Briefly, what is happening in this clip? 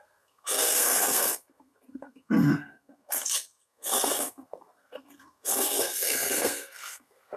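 Close-miked mouth noises while eating: three loud hissing draws of air or food.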